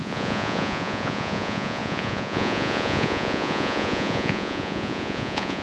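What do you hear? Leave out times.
Steady rush of ocean surf on the shore, with wind buffeting the microphone.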